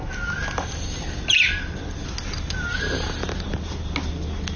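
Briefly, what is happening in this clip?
Pet budgerigars chirping.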